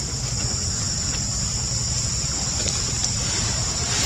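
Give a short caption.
Steady high-pitched insect chorus droning without a break, over a low steady rumble, with a few faint clicks.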